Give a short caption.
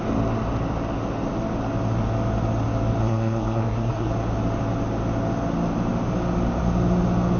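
Cabin noise of a light propeller aircraft in flight: a steady engine and propeller drone over rushing air.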